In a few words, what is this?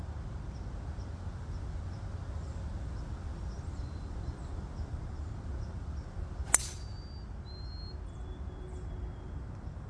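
golf drive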